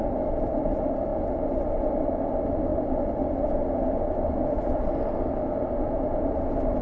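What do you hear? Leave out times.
Harley-Davidson LiveWire electric motorcycle on the move: steady wind and tyre noise, with a faint high whine from the electric motor that rises slightly early on and no engine sound.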